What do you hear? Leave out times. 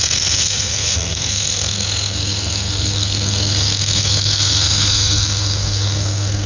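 Datyso 1000 W handheld laser welder working a weld.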